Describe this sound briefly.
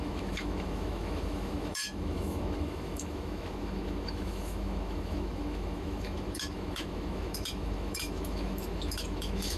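Metal fork clinking and scraping against bowls while eating: scattered light clinks.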